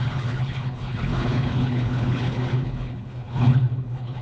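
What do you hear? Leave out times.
A 1965 Ford Mustang's engine running at a steady idle.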